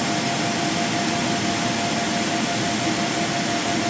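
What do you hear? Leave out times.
Steady cabin drone inside a Boeing 777-300ER airliner: an even rush of engine and airflow noise with a faint constant tone running through it.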